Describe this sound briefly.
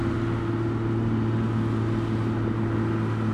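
Heavy farm machinery at work: a Claas Jaguar forage harvester chopping maize with tractors alongside, giving a loud, steady engine drone.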